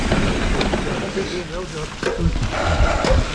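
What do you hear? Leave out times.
Mountain bike descending a dirt trail: a steady rush of wind on the microphone with tyre noise on dirt and the bike rattling over bumps, with short knocks throughout.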